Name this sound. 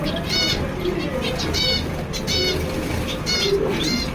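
finch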